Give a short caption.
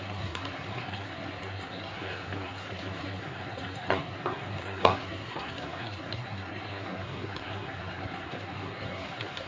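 Besan-battered potato slices (aloo pakori) deep-frying in hot oil.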